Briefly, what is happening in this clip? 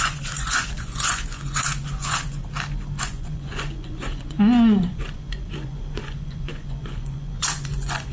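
Potato chip bitten and chewed close to the microphone.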